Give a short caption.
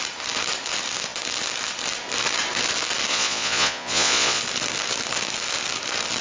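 Stick welding with a 6013 rod on 3/16-inch plate, powered by a cheap 115 V flux-core welder's AC output. A few short crackling bursts as the arc is struck and breaks off.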